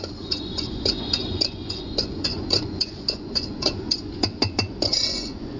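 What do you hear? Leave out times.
Steel spoon clinking and scraping against a stainless steel bowl while stirring chana masala as it heats.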